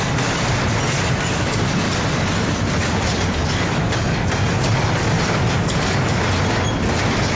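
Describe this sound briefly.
Double-stack intermodal well cars of a freight train rolling past: a steady rumble of steel wheels on rail with irregular clicks over the rail joints.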